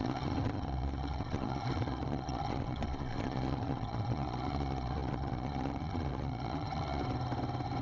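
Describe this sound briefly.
Motorcycle engine running steadily as the bike rides through shallow, muddy floodwater, with water splashing around the front wheel, heard close up from a camera mounted on the bike.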